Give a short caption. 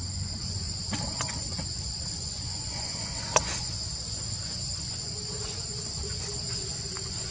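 Steady, high-pitched insect chorus holding two continuous tones.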